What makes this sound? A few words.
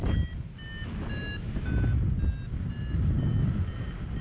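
variometer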